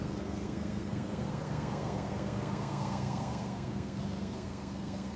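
Steady low mechanical hum, like a motor running.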